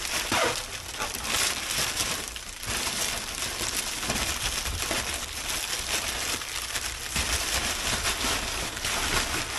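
Plastic air-pillow packing strips crinkling and rustling as they are handled and pushed into a cardboard box. One sharp snap about half a second in, with smaller crackles after.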